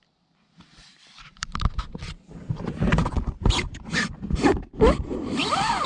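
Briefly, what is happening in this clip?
Handling noise from a camera being repositioned and set down on the floor of an inflatable kayak.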